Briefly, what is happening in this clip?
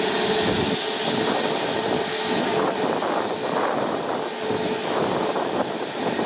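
Airbus A320neo's jet engines running at low power as the airliner taxis and turns on the runway: a steady rush of air with a held whine.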